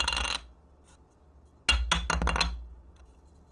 Sound effects > Objects / House appliances
PLASImpt-Blue Snowball Microphone, CU Item, Plastic, Drop Nicholas Judy TDC
A plastic item drop.
Blue-brand, Blue-Snowball, drop, foley, item, plastic